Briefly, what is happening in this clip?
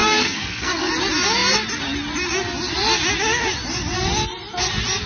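Several nitro-powered radio-controlled off-road cars racing, their small high-revving engines overlapping and constantly rising and falling in pitch as they accelerate and back off through the corners.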